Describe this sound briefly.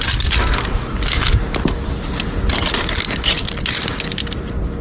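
Metal climbing hardware jingling and clinking in irregular bursts as a climber works up a steel lattice cell tower: snap hooks, carabiners and the safety-climb sleeve on the tower's steel cable knock against each other and against the steel members as gloved hands grab them.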